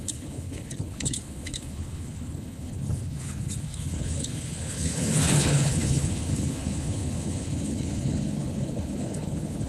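Car driving slowly on a wet street, heard from inside the cabin: steady engine and tyre rumble, with a louder swell of road hiss about five and a half seconds in.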